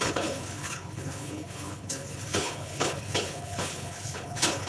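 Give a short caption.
Stainless-steel spatula scraping and knocking against a flat tawa griddle as a paratha is pressed and turned on it: a run of sharp metal clicks.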